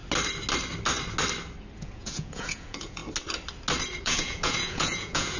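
Light hammer taps on a tool set over an electric water-pump motor's shaft, driving a new ball bearing into place. A run of sharp knocks, about three a second, comes in two louder spells with softer taps between them.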